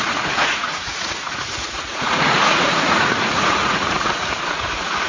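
Steady rushing noise of wind on the microphone and skis sliding over packed snow, growing louder about one and a half seconds in.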